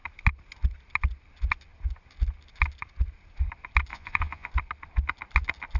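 Running footsteps on grass, picked up through a body-worn camera that jolts with each stride. The thuds come at a steady pace of about two and a half a second.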